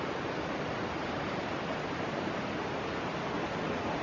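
Creek water rushing steadily, an even hiss with no breaks.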